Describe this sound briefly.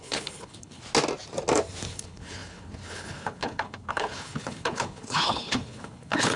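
Cordless Milwaukee power ratchet backing out a screw: a short blip.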